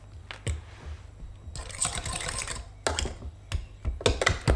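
Wire potato masher working stewed, pulpy gooseberries in a stainless steel saucepan: irregular clicks and taps of the metal masher on the pan, with a longer wet squishing stretch about two seconds in and a quicker run of taps near the end.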